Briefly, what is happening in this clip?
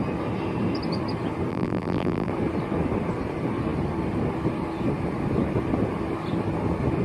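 Wind buffeting the microphone in a steady, gusting low rush, with a faint steady hum underneath.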